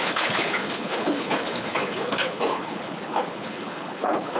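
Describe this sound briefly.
Clinks and knocks of metal utensils against pans and dishes, irregular and quick, with a few short squeaks over a steady background hiss.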